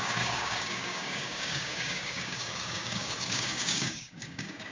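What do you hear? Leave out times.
Plarail battery-powered toy train (201-series commuter model) running on plastic track.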